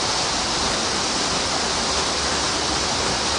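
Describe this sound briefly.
Steady rushing noise of running water, even and unbroken throughout.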